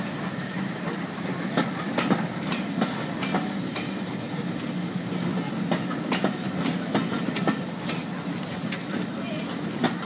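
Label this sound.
steam locomotive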